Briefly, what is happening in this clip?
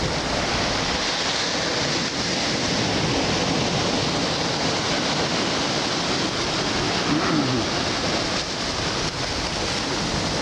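Sea surf breaking and washing up a sandy beach in a steady wash, with wind rushing over the microphone.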